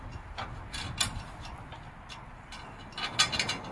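Scattered sharp metallic clicks and taps from hand tools and bolts being worked on a motorcycle's bolt-on skid plate, with a quick run of clicks a little past three seconds in.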